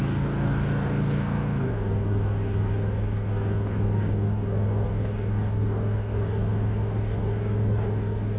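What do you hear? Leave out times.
1982 Chevrolet Camaro's engine and repaired exhaust heard from inside the cabin on the move: the engine note slowly rises in pitch as the car gathers speed.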